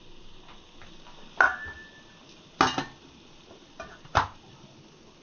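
Stainless steel couscoussière clanking as its steamer basket and lid are set in place: several sharp metal knocks, one followed by a short ring.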